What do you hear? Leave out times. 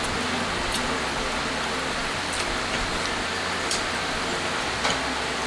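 Close-up eating sounds: scattered wet clicks and smacks from chewing and handling sticky barbecued pork and chicken with bare hands, over a steady background hiss.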